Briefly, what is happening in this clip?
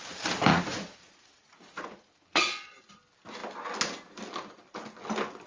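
Household goods being handled and moved: irregular knocks, thunks and the crinkle of plastic wrap, with one short squeak late on.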